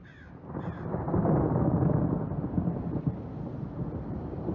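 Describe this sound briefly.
Thunder.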